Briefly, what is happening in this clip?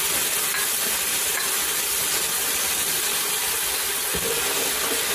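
Soy sauce and rice malt sizzling in hot oil with fried garlic and dried chilli in a frying pan, a steady hiss, while the sauce is stirred.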